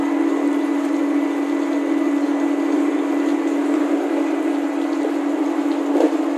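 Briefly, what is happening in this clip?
Steady low hum of kitchen background noise.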